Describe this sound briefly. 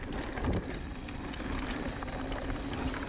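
Mountain bike riding fast down a dirt singletrack: tyres rolling over the ground, with many short knocks and rattles from the bike over rough terrain.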